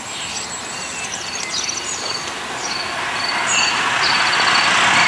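Outdoor rural ambience: small birds chirping and a high, pulsing trill over a faint background hiss that grows louder toward the end.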